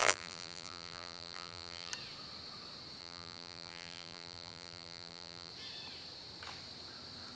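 Steady high-pitched drone of an insect chorus, with a short loud burst of noise just after the start and a few faint chirps.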